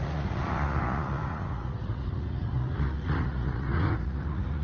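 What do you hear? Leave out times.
Several off-road vehicle engines, quads and side-by-sides, running and revving together, loud and continuous.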